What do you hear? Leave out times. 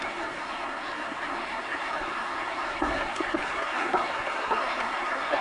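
Shallow rocky stream trickling and gurgling over stones. It runs steadily.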